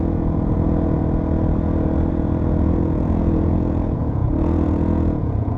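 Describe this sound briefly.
Yamaha TT-R230 trail bike's single-cylinder four-stroke engine running under throttle up a sandy trail.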